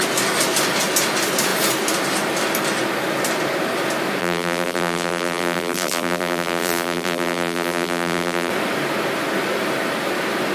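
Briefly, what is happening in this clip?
Steady rushing air and hum from the blower fan of a laminar flow hood running over the work bench, with a few light clicks as petri dishes and the scalpel are handled.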